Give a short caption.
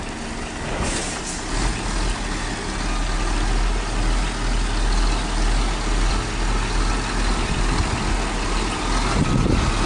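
Scania R420 tractor unit's straight-six diesel running at low revs as the truck reverses and manoeuvres under a semi-trailer.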